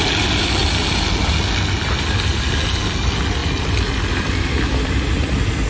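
Steady wind rumbling on the microphone over an even hiss of light rain on wet paving, with a single small click near the end.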